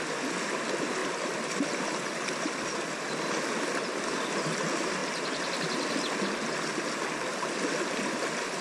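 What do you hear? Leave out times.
Fast, shallow river current rushing steadily over stones, heard close to the water surface.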